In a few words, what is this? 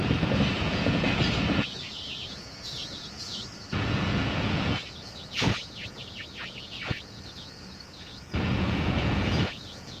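train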